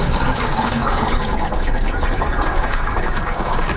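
Dense, continuous crackling and hissing from a ball of ice as its rubber balloon mould is peeled away.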